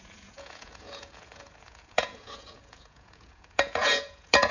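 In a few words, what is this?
cookware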